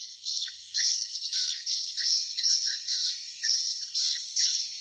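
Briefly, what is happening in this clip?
Swiftlet calls: dense, rapid trains of high chirps, played as a lure sound through horn speakers on the roof of a swiftlet house.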